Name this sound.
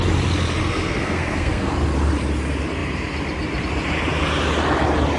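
traffic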